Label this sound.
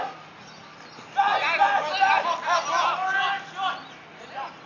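voices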